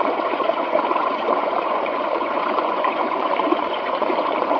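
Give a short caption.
Small stream splashing and trickling over rocks in a little cascade: a steady, even rush of water.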